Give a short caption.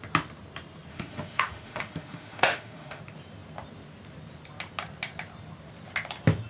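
Plastic casing and parts of a rechargeable electric mosquito racket being fitted back together and handled: scattered irregular clicks and taps, a few of them sharper.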